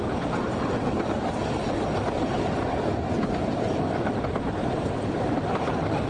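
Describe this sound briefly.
Steady running noise of a 15-inch-gauge steam train, heard from a carriage near the passing track: the wheels and carriages rumble and clatter without a break as the train runs through at speed behind the steam locomotive Black Prince.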